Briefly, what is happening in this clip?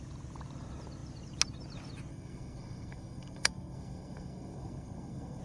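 A steady low motor hum.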